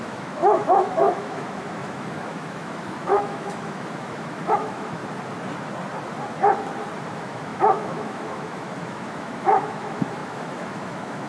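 An animal barking: a quick run of three short barks about half a second in, then single barks every second or two.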